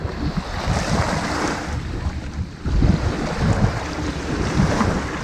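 Sea waves breaking and washing up a pebble beach, the surf hiss swelling about half a second in and again around three and a half to four and a half seconds in. Wind buffets the microphone with a gusty low rumble.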